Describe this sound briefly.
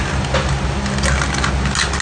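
Scattered light clicks and rustling as Christmas decorations are handled and a tinsel garland is wound up and packed into a cardboard box, over a steady low hum.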